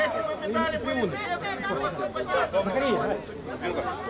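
Several people talking at once: untranscribed, overlapping chatter from the people standing around.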